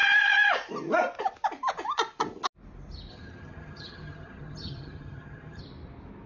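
A short, loud, steady-pitched fake scream, then a quick string of high, wavering yelps and cries from a startled pet dog. After a sudden cut, faint short high chirps repeat about once a second over a low steady outdoor hiss.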